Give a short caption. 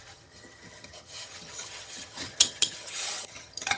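Scattered clicks, taps and metal clatter of a sheet-steel power-supply case and wiring being handled and closed up with pliers.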